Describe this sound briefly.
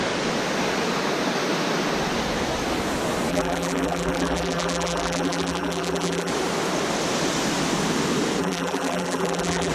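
Steady rushing of fast creek water.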